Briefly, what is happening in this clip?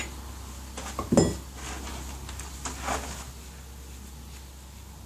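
A few light metallic clinks and knocks as wheel nuts and a wrench are handled against a tractor's steel wheel rim.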